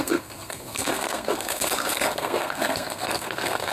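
Crinkling of a plastic snack bag of habanero ring chips being handled, a run of quick crackles starting about a second in.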